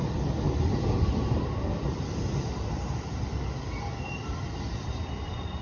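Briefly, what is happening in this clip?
JR electric commuter train (coupled 223- and 221-series cars) rolling slowly into the station. Steady wheel-and-rail rumble eases off as it brakes toward a stop.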